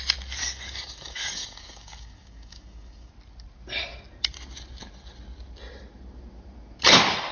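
Light metallic clicks and rattles as a Smith & Wesson 686 revolver is reloaded and readied, then one loud .357 Magnum gunshot about seven seconds in, with a short echoing tail.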